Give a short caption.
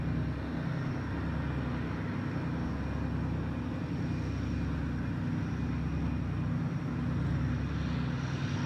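Diesel engines of a pair of 2TE10-series locomotive sections (10D100 two-stroke opposed-piston diesels) working under load as they haul a freight train. A deep, steady engine drone that grows somewhat louder as the locomotives approach.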